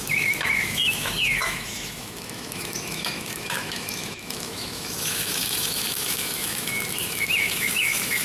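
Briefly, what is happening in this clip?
Chicken tikka skewers sizzling quietly on a nonstick grill pan, with a few sharp clicks. Short bursts of high chirping come several times and are the loudest sounds.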